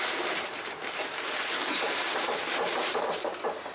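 Scraping and brushing dirt off a wooden bumblebee nest box with a scraper and a stiff brush: a run of irregular short scratchy strokes.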